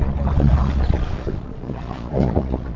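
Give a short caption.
Wind buffeting the microphone over water splashing and lapping as a sit-on-top kayak is paddled.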